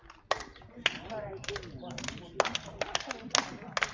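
A quick, irregular run of sharp hand slaps as handball players high-five each other down a line, coming faster in the second half, with men's voices talking between them.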